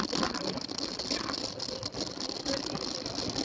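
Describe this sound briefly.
Cyclo-cross bike riding over a dirt and grass course, heard from a camera mounted on the bike: a steady rattle and rush full of small knocks from the rough ground.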